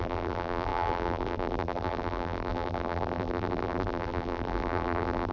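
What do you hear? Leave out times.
Airbus A350-900's Rolls-Royce Trent XWB jet engines running steadily at low power during taxi: an even, unchanging rumble with a faint whine.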